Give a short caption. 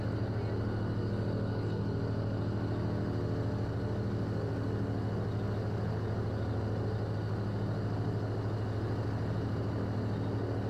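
Airboat's engine and propeller running at a steady speed: a loud, constant mechanical sound with a strong low hum.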